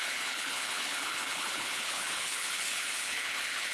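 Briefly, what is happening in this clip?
Steam locomotive 46100 Royal Scot, an LMS Royal Scot class 4-6-0, letting off steam in a loud, steady hiss, its safety valves blowing off above the firebox.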